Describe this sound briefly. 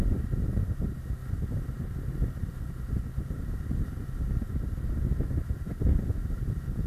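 Kawasaki Versys 650 parallel-twin engine running at a steady road speed, mixed with heavy wind rumble on the bike-mounted camera's microphone.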